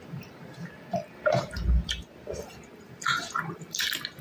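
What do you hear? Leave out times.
Close-miked chewing and wet mouth smacks of a person eating rice and curry, heard as scattered sharp clicks with pauses between bites.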